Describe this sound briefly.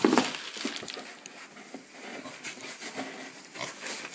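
A potbelly pig rooting and pushing into a cardboard box: cardboard knocking and scraping, with the pig's grunts.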